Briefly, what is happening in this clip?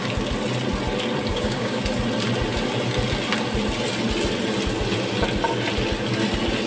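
Sliced bitter melon sizzling steadily in oil in a nonstick frying pan as it is stir-fried, with a few light knocks of the spatula against the pan.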